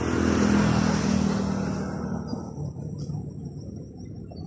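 A motor vehicle passing close by: engine and tyre noise swell to a peak about a second in, then fade away over the next two seconds.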